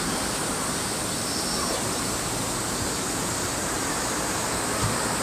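Steady outdoor background noise, an even hiss with a constant high-pitched band, and a faint short bird call about one and a half seconds in.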